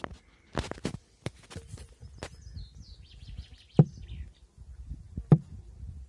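Scattered clicks and knocks of handling against a swarm trap box, with two sharp, loud thumps a second and a half apart about three and a half and five and a half seconds in. Faint bird chirps in the background.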